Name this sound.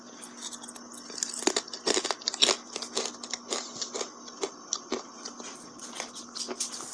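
pretzel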